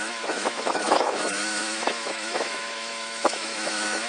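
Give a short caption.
Walk-behind gas snowblower's small engine running steadily as it clears a snowed-in sidewalk, its pitch wavering slightly under load, with a few short louder bursts.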